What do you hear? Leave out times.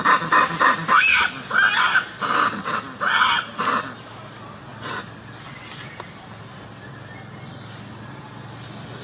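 Macaque calling.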